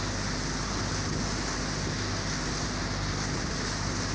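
A boat under way: a steady engine hum beneath the hiss of wind on the microphone and water rushing past the hull.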